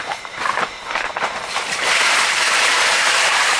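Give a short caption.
A bucket of water poured out onto a plastic tarp pool liner.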